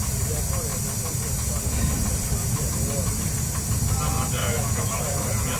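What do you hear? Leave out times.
Y1 diesel railcar under way, heard from inside at the front: a steady low rumble of engine and wheels on the track under a constant hiss.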